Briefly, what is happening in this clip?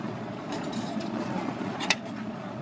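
Metal ladle clinking and scraping against a large aluminium pot as curry is scooped out and served.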